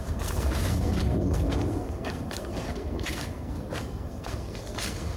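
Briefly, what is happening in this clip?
Footsteps of a person walking along an overgrown dirt path, with irregular small clicks and crackles underfoot over a low rumble.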